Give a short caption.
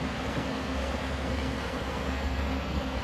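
Small boat's engine running steadily at sea under wind and water noise.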